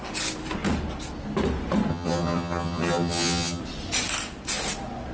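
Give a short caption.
Handheld rotary tool running at high speed with its small wheel held against the rusty steel parts of an old Remington typewriter, a steady high whine whose tone shifts as the wheel is pressed in and lifted.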